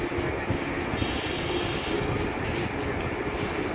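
Steady low rumble of background noise with a faint hum, with no distinct knocks or clicks.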